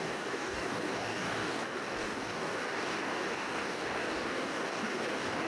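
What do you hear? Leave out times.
Shallow, rocky forest stream rushing through rapids, a steady, unbroken rush of water.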